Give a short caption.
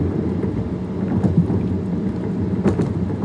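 Car cabin road noise while driving: a steady low rumble of engine and tyres with scattered small rattles and clicks.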